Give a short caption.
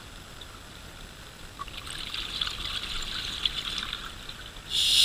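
A scuba diver breathing underwater.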